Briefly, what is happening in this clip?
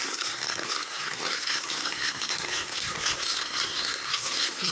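Dry leaf litter and soil crackling and rustling as a hand digs into a crab burrow, a dense run of fine rapid ticks.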